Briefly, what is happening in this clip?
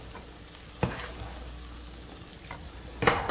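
A metal serving spoon scraping and knocking in an electric skillet as a thick ground beef and bean mixture is scooped out and dropped into a baking dish.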